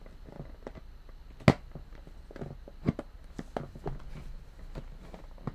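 Scattered light clicks and taps of hands working the push-in tabs on the plastic lid of a Funko Soda can, with a sharper click about one and a half seconds in; the lid has not yet popped off.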